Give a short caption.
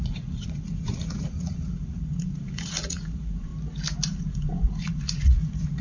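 Pizza cutter rolling and pressing through a large lump of glitter slime, giving scattered sticky crackles and clicks.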